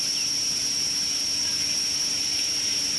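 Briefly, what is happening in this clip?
Outdoor bush ambience: a steady high-pitched insect drone over a constant hiss.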